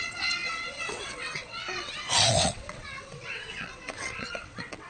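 Children's high-pitched voices talking and calling, with one brief loud burst of noise about two and a half seconds in.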